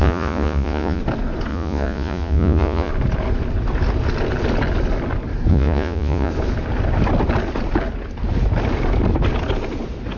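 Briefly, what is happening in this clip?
Mountain bike riding down a rough trail, with wind rushing over the microphone and tyres rolling over dirt and rock. Frequent short clatters and knocks come through as the bike hits bumps.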